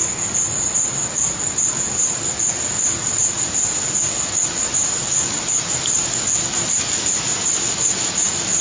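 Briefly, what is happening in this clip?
Steady, high-pitched, fast-pulsing chirring of night insects.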